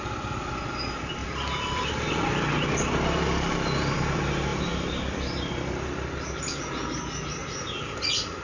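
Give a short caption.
Handmade 1/10-scale RC Hino 700 6x4 truck driving over concrete, its drive giving a low steady hum that swells and fades. A thin high tone comes and goes, and there are three sharp knocks.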